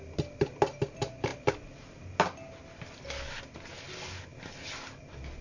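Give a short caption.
Hands rubbing seasoning into whole snapper fish in a plastic bowl.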